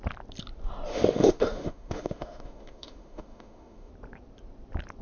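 A person slurping thin noodles out of a bowl of seollangtang (beef bone soup), with one loud slurp about a second in, and chewing with small wet clicks through the rest.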